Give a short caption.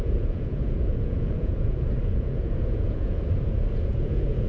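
Steady low rumble of a car driving downhill: road and wind noise.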